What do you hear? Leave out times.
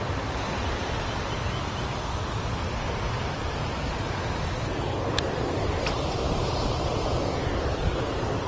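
Wind rumbling on the microphone over a steady rush of water.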